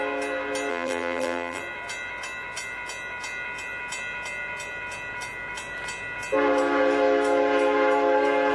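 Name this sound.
train horn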